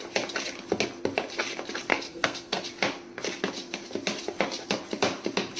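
A spoon briskly stirring besan (gram-flour) batter with freshly added Eno in a bowl, clinking against the bowl several times a second. The batter is being mixed until no grain of Eno is left and it starts to froth and rise.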